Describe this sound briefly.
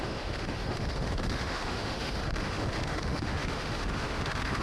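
Loud, steady wind buffeting the microphone held out of a moving heritage train's carriage window, over the rumble of the train running along the line.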